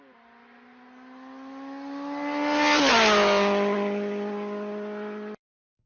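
Electric treadmill motor whining steadily and growing louder. About two and a half seconds in, its pitch drops slightly, then it holds and cuts off suddenly near the end.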